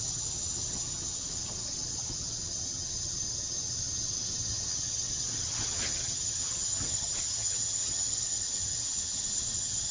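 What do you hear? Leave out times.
Steady, high-pitched drone of a forest insect chorus, with a low rumble beneath it.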